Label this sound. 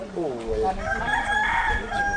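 rooster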